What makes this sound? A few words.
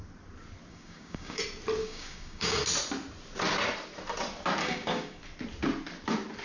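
tool handling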